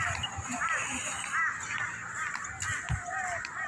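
Birds calling over and over in short, arched chirps, with footsteps on a paved path.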